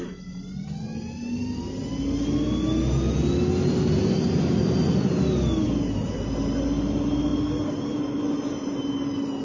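A LiAZ 5292.67 city bus's YaMZ-53624 natural-gas engine and ZF six-speed automatic gearbox pulling away from a stop, heard from inside the cabin. The engine note and a higher whine climb together, drop as the gearbox shifts up about five seconds in, then hold steady.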